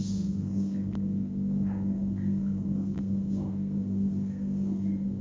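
Steady low hum with a couple of faint clicks.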